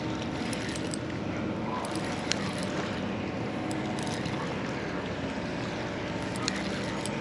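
Steady low drone of a boat engine running, with a few faint clicks over it.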